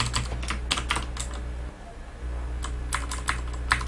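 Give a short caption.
Computer keyboard keystrokes in short bursts, three clusters of quick clicks with pauses between them, over a steady low hum.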